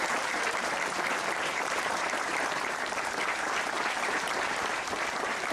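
A crowd applauding steadily. A thin high tone wavers briefly near the end.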